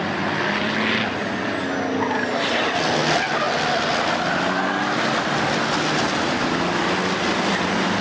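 A pack of race trucks' turbodiesel engines running hard together, many engines overlapping with their pitch rising and falling as they accelerate through a corner. Brief hissing about a second in and again around three seconds in.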